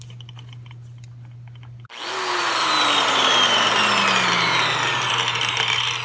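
Corded angle grinder fitted with a new metal cutting wheel, switched on about one and a half seconds in and spun up for a test run: a loud whine whose pitch falls steadily, easing off near the end. Light handling clicks come before it.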